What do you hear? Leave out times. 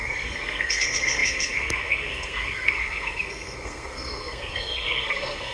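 Birdsong: many birds chirping and calling.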